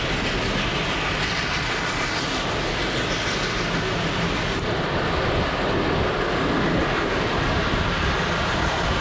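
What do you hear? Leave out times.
Steam-hauled passenger train in motion, heard from an open coach: a steady rumble and rush of the wheels running on the rails.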